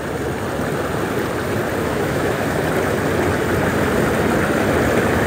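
Creek water running steadily, an even rushing hiss.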